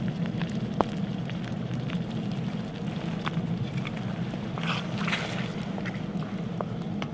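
Wood fire crackling in a wood-gas camp stove, with many scattered sharp pops, one louder pop early on, and a few short hissing bursts.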